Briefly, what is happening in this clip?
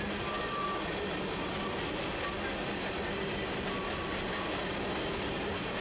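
Coal train's loaded or empty open-top hopper cars rolling past close by: a steady, even rumble of steel wheels on rail, with the wheels clacking over the rail joints.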